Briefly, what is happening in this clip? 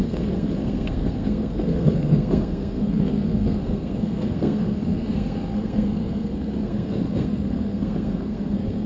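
Diesel railcar heard from inside the passenger cabin: a steady low engine hum over rail and running rumble.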